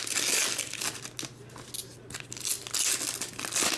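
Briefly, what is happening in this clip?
Foil trading-card pack wrappers being torn open and crinkled by hand, in repeated irregular bursts. A faint steady low hum runs underneath.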